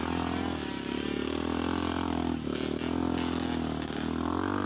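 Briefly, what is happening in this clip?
Dirt bike engine being revved up and eased off again and again, its pitch climbing and dropping, while the bike is ridden along a muddy, slippery trail.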